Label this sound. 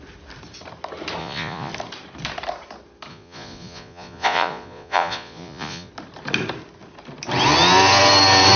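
vacuum cleaner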